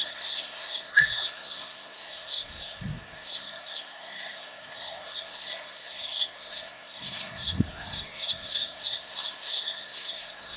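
Outdoor ambience of birds chirping: a steady series of short, high chirps, several a second, with two brief rising chirps about half a second in and a faint steady hum underneath. A few soft low thumps are mixed in.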